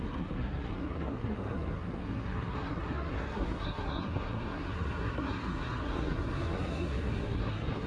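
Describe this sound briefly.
Steady, heavy wind rumble on the microphone over road and traffic noise while riding a two-wheeler through city traffic.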